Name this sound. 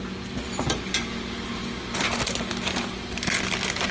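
plastic bag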